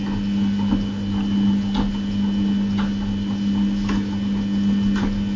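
Front-loading washing machine tumbling a wash load: a steady motor hum with a light tick about once a second.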